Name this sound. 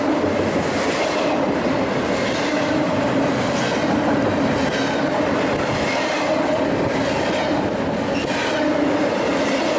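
freight train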